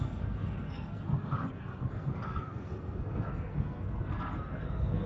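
Steady engine and road noise inside a moving Volvo city bus with a Neobus Mega BRT body.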